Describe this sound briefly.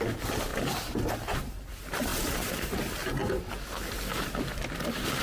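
Fabric rustling and scraping as a cover is pulled and stretched over an inflatable sleeping pad, with irregular handling knocks.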